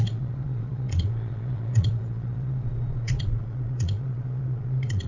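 Computer mouse button clicks, single clicks roughly once a second with a quick double click near the end.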